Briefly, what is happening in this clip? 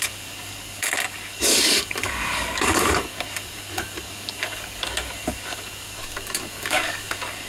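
Handling noise from the opened plastic handle housing of a Makita hammer and its wiring: irregular clicks, taps and light knocks as it is turned over in the hands.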